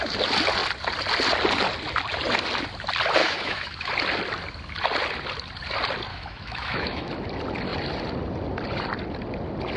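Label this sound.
wading footsteps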